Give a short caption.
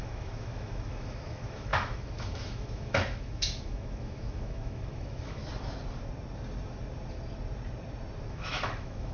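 Steady low hum of room noise with about seven sharp clicks and knocks scattered through it.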